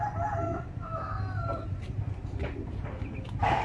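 A rooster crowing once, one long call lasting most of the first two seconds, with a short, louder sound near the end, over a steady low rumble.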